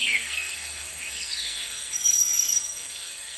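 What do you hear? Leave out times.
Background ambience of birds chirping and twittering.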